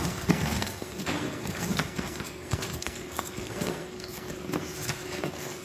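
A baby monkey scrambling along the edge of an inflatable vinyl paddling pool: irregular soft taps, thumps and rubbing of its hands and feet on the plastic.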